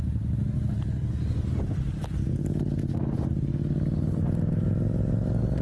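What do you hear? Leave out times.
Motorcycle engine running under way, with wind buffeting the microphone.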